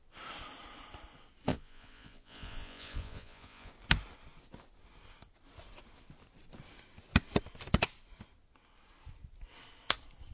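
Camping gear being handled and packed: rustling with several sharp knocks and clacks, including a quick run of four about seven seconds in.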